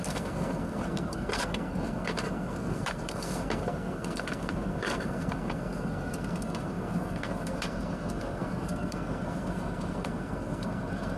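Small plastic toy figures tapping and clicking against a vehicle's plastic centre console, a scatter of sharp clicks, over the steady low hum of the vehicle heard from inside the cabin.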